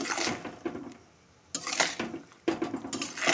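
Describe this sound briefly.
A metal spatula scraping and clinking against a metal pan as a simmering fish curry is stirred. The strokes come in three spells.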